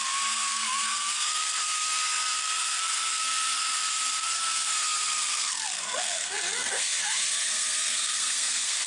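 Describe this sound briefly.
Die grinder running an abrasive stone against the valve seat and bowl of an aluminium cylinder head, blending out the marks left by the carbide burr. Its steady whine sags and recovers as the stone bears on the metal.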